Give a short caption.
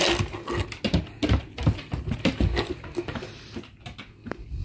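Hen pecking shelled peanuts off a wooden floor.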